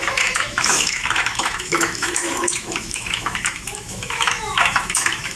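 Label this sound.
frying oil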